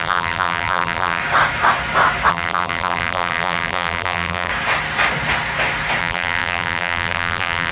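Sound decoder of an N scale model Southern Pacific steam locomotive playing a steady rhythm of hissy exhaust chuffs, about two to three a second, that fade as the locomotive moves away.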